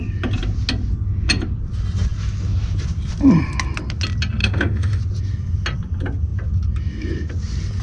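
Ratchet wrench clicking in uneven runs with metal clinks as a bolt on a truck's air dryer is backed out, with a brief falling squeak about three seconds in.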